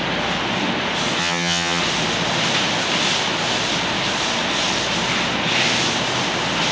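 Blackboard duster rubbing across a chalkboard, wiping off chalk writing.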